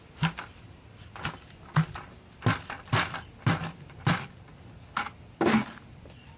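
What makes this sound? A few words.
bucket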